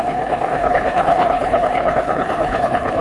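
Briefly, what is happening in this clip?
WDG3A diesel locomotive with its ALCO 16-cylinder engine approaching at the head of a passenger train.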